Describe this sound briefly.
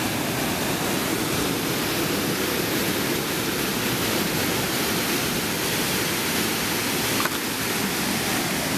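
Brown floodwater rushing and pouring over a ledge in a loud, steady cascade.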